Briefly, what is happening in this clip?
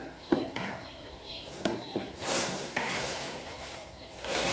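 A small cardboard shipping box being opened by hand: a few light knocks and taps on the cardboard.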